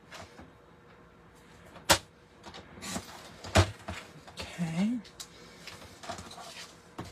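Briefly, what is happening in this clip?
Paper trimmer in use on cardstock.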